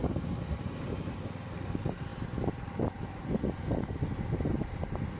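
Motorcycle riding over a rough dirt track: the engine runs steadily under wind buffeting the microphone, with frequent irregular knocks and rattles from the bumps.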